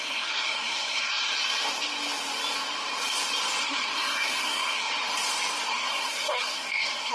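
Street traffic noise from a film soundtrack: a steady hiss-like rush with a couple of soft swells as vehicles go by. A man's voice cuts in briefly near the end.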